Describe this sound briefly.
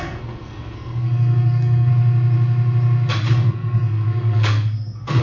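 Electric chain hoist motor running in short spurts with a steady hum, lifting a steel loader bucket, with a few metal clanks from the chain and bucket.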